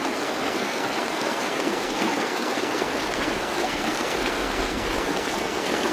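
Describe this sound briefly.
Shallow river rapids rushing steadily over stones, a continuous, even water noise.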